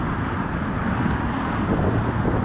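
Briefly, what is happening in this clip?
Steady road traffic crossing the Golden Gate Bridge deck: a constant rush of tyres and engines, with a low hum that swells as vehicles pass.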